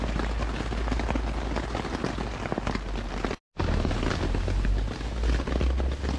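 Rain pattering on a tarp overhead: a dense, irregular patter of drop ticks over a low steady rumble, cutting out for a moment a little before three and a half seconds in.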